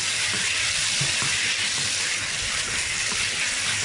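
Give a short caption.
Diced chicken sizzling in a non-stick wok as it is stir-fried with a wooden spatula.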